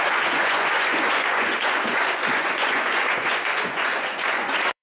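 Audience applauding, a dense crowd clapping that tapers slightly and then cuts off abruptly near the end.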